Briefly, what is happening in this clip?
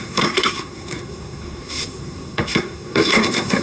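Irregular scrapes and sharp clicks of a utensil working against a pan on the stovetop, coming in scattered groups.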